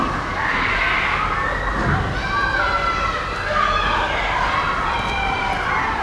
Sq. Emile Mayrisch, Esch-sur-Alzette, Luxemburg - schoolyard
sound from the school yard, Sq. Emile Mayrisch, Esch-sur-Alzette
(Sony PCM D50)